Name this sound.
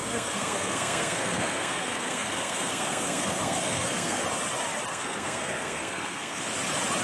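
sea waves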